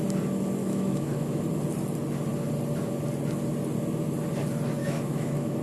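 Bus engine and road noise heard from inside the passenger cabin: a steady low drone as the bus drives along.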